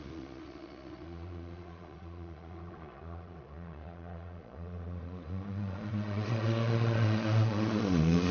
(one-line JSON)
{"title": "West Kingsdown, UK - World Superbikes 2002 ... Qual(contd)", "date": "2002-07-27 11:30:00", "description": "World Superbikes 2002 ... Qual(contd) ... one point stereo mic to minidisk ...", "latitude": "51.35", "longitude": "0.26", "altitude": "152", "timezone": "Europe/London"}